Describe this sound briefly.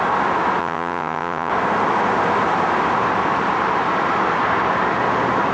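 Steady road traffic on a multi-lane highway: cars and trucks running by in a continuous wash of tyre and engine noise, with low engine hums that come and go.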